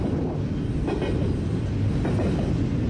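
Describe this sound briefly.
BNSF freight train rolling past at a steady speed, its wheels clacking over the rail joints with a continuous rumble.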